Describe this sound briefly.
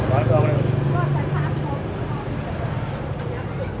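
Tuk-tuk engine running with a steady low hum, with scattered street voices over it.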